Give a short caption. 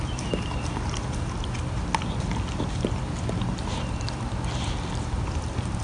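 Dog chewing and licking at a raw whole lake herring: faint, scattered wet clicks of jaws and tongue on fish flesh.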